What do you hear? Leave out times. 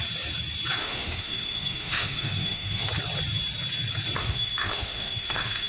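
A steady, high-pitched whine runs through the outdoor background, with scattered light clicks and a few soft low thumps.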